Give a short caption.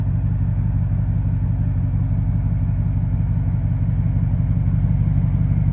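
Jeep Wrangler JL Rubicon 392's 6.4-litre HEMI V8, with an aftermarket exhaust, running at low, steady revs as it crawls over rock ledges, growing gradually louder as it draws closer.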